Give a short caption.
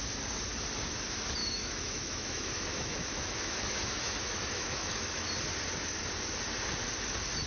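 Freight train's open coal wagons rolling past: a steady rumble and rattle of wheels on rail.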